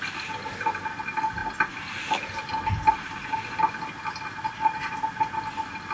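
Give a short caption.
Granulated sugar being spooned out of a cup into a small stainless-steel saucepan: soft scraping of the spoon and trickling of sugar.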